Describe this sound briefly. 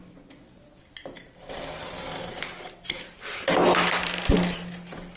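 Utility knife blade slicing through corrugated cardboard in drawn-out scraping strokes.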